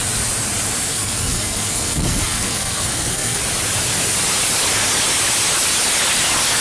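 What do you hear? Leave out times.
CNC profile-cutting torch burning through steel plate.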